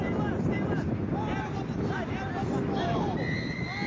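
Distant players shouting across a rugby pitch over wind rumbling on the microphone; near the end a referee's whistle sounds one long steady blast.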